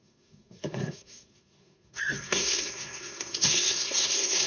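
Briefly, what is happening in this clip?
A scrubbing pad rubs powdered cleanser over a stainless steel sink in fast, scratchy strokes. The strokes thin out to a few light scrapes.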